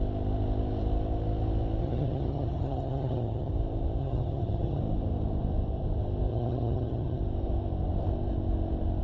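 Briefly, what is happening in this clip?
Motorcycle engine heard from the rider's seat while riding in traffic. Its pitch rises as it accelerates and drops back several times.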